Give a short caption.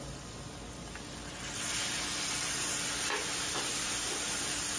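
Cochinita pibil (pulled pork) sizzling steadily on a hot steel flat-top griddle.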